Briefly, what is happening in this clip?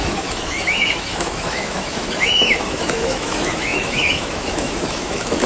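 A flock of pigeons flapping their wings as they take off and land around scattered feed.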